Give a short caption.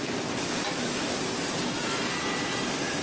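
Steady roar of a glassworks hot shop, with a few faint clicks of metal tools.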